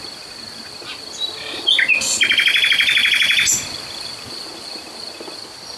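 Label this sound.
songbird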